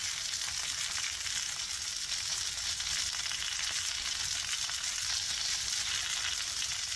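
Raw chicken thighs sizzling in hot olive oil in a cast-iron skillet: a steady frying hiss with fine crackling throughout.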